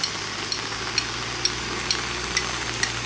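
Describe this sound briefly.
Steady rain falling and pattering on surfaces.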